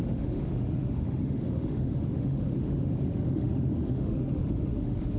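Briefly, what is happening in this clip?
Cabin noise inside a Boeing 737-800 on approach: a loud, steady low roar of airflow and CFM56-7B engines.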